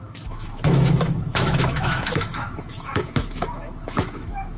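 Basketball bouncing, single bounces at uneven intervals of about a second, with a louder, longer impact about a second in.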